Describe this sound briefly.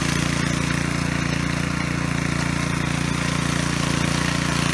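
Husqvarna front-tine garden tiller's small petrol engine running steadily as the machine tills soil.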